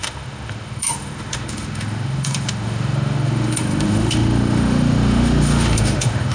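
Scattered metal clinks and ticks of a T-handle socket wrench working the cylinder head nuts of a 1996 Thai Honda Dream engine. A low droning hum swells in the background from about one and a half seconds in and eases off near the end.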